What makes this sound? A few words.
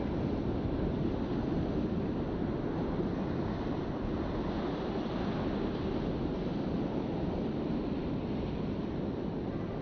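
ocean surf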